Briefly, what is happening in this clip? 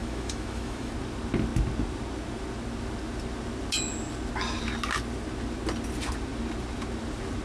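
Screws being driven through a small cooling fan's plastic frame into an amplifier heatsink with a screwdriver, giving intermittent squeaky, grinding bursts over a steady hum.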